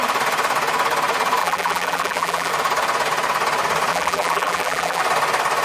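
A steady, high, rapidly pulsing insect chorus.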